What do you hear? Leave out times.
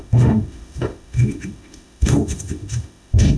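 Stone pestle crushing and grinding whole coriander seeds and spices on a flat stone mortar (cobek): a run of irregular grinding strokes, with a few sharp stone-on-stone clacks that ring briefly.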